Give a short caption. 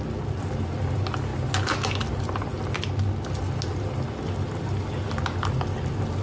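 A pot of soup simmering on a gas stove, bubbling steadily over a low hum, with a few light clicks and taps as a spoon scoops green curry paste out of its bag into the pot.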